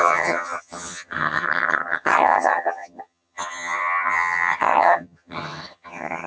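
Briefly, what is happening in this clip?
Pug growling and barking in repeated bouts, growling in play as it tugs at a young tree's branches.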